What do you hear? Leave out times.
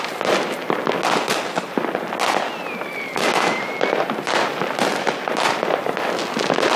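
Fireworks and firecrackers going off nonstop: dense, overlapping bangs and crackles, with a few short whistles among them.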